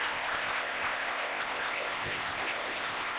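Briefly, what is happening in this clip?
Stadium crowd applauding with steady, dense clapping as a fallen speedway rider gets back on his feet after a crash.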